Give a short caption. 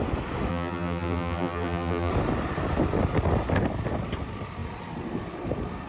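Caterpillar 420F IT backhoe loader's diesel engine running, with wind buffeting the microphone.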